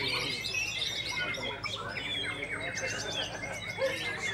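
White-rumped shamas singing: rapid, overlapping whistles and trills from several birds at once.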